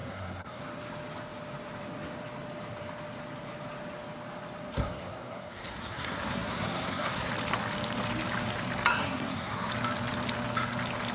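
Chicken wings deep-frying in a pan of oil: a dense crackling sizzle comes in about halfway through, after a steadier quieter hiss and a single thump. A sharp metallic clink near the end.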